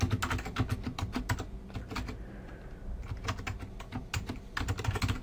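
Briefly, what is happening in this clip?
Typing on a computer keyboard.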